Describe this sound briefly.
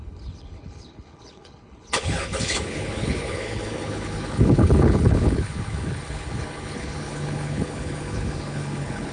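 Chevrolet Cruze 1.4-litre turbo four-cylinder engine running, freshly installed.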